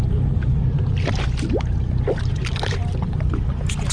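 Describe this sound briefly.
Steady low rumble of a boat's twin Mercury outboard engines idling, with scattered light clicks and water slapping against the hull.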